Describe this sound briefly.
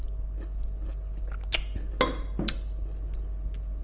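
Someone chewing pomelo, with a fork and spoon clicking and scraping on a plate at irregular intervals, over a faint steady hum.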